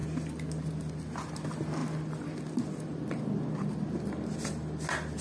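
Soft clicks and taps of a metal teaspoon and a plastic shaker bottle as powder is shaken onto the spoon over the orchid's bark mix. There is a sharper click about two and a half seconds in and a louder one near the end, over a low steady hum.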